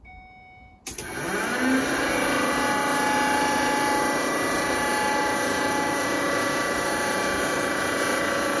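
Shuttle bus ceiling air-conditioning unit's fan motor switching on about a second in, spinning up over about a second, then running steady with a whine over a rushing noise. It is really loud; the owner believes the motor's bearings are bad.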